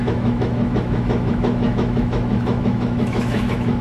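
Hot Instant Pot humming steadily with a fast, even rattle, and a short hiss about three seconds in as beef broth is poured into the hot inner pot.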